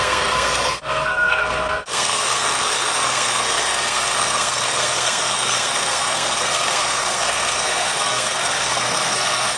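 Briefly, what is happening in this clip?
Hi-rail excavator with a saw-equipped tie-handling head running.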